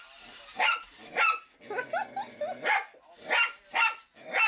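Small dog barking repeatedly, about seven sharp barks, with a brief lower, wavering sound between them about two seconds in.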